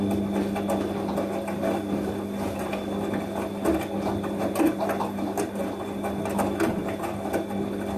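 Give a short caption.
Bosch front-loading washing machine's drum turning during its wash programme: the motor starts abruptly and hums steadily while wet laundry tumbles and clicks inside the drum.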